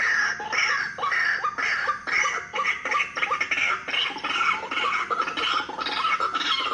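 A bird lure sounding: harsh bird calls repeated in a steady rhythm, about two a second.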